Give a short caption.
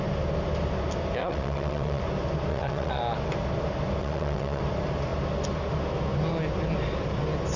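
Cabin noise of a New Flyer Xcelsior XD60 articulated diesel bus under way.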